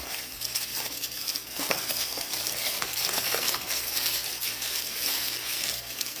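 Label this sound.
wrapping paper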